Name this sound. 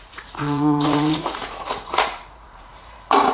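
humming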